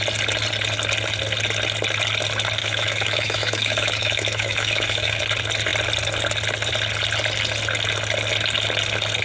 Basbellain, Luxemburg - Basbellain, garden fountain
Im hinteren Garten eines Bauerhofes. Der Klang eines kleinen Gartenbrunnens. Ganz im Hintergrund das Geräusch vorbeifahrender Züge auf der nahe gelegenen Bahnstrecke.
Inside the backyard garden of a farmhouse. The sound of a small garden fountain. In the background you can hear the sound of trains passing by on the nearby railway tracks.